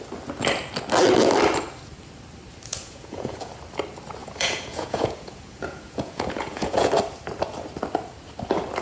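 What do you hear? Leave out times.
Hands handling and opening small hard plastic toy containers and a plastic contact-lens case: scattered plastic clicks and taps.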